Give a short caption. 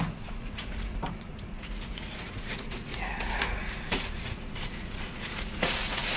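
A bag rustling and crinkling as it is picked up and handled.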